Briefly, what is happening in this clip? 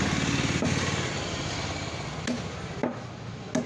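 A meat cleaver chopping goat head meat and bone on a wooden stump block.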